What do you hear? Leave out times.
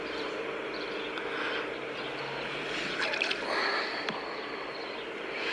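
Steady outdoor background noise.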